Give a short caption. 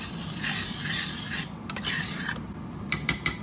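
A spoon stirring tomato sauce in a stainless steel pot, scraping and rubbing against the pot again and again.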